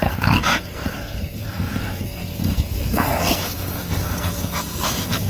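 American bully dogs breathing and sniffing at close range: a few brief, soft breaths or snuffles.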